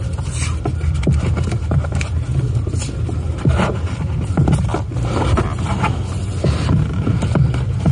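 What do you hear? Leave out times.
Vinyl electrical tape being pulled off the roll and wound around a wiring harness: short, irregular peeling rasps and clicks of tape and wire handling, over a low steady hum.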